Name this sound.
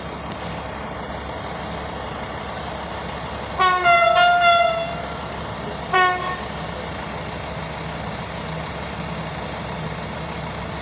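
train horn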